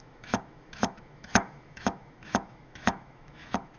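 Chef's knife chopping daikon radish on a plastic cutting board: eight even chops, about two a second.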